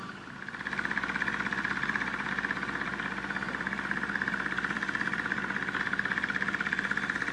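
Komatsu excavator's diesel engine running at a steady speed, with a fast, even pulse and a higher hum above it.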